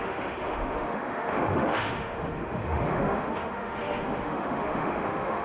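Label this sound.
sea waves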